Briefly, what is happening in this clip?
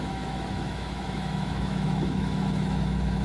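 1997 GMC TopKick bucket truck's engine running steadily while the aerial boom is raised.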